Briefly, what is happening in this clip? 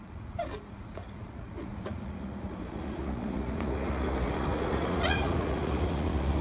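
A bus passing on the road.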